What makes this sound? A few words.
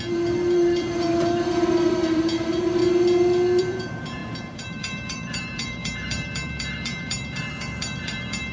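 train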